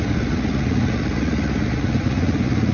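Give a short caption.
1989 Yamaha TW200's air-cooled single-cylinder four-stroke engine idling steadily, warming up after a cold start.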